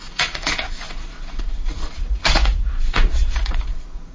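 Plastic bottom cover of a laptop being fitted back onto the chassis, with a handful of light clicks and knocks; the loudest comes about two and a half seconds in.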